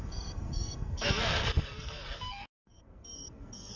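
Paragliding variometer beeping in short, slightly rising high tones, about three a second, the audio signal that the glider is climbing in lift. Wind rushes on the microphone underneath. In the middle the beeps stop while a louder rush passes, the sound cuts out briefly, and then the beeping resumes.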